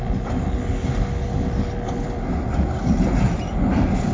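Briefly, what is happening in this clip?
Canadian National diesel freight train rolling past with a steady low rumble.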